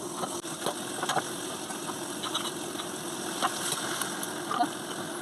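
Burger patties frying in a pan with a steady hum, and a few sharp clicks of metal tongs against the pan, the loudest about a second in.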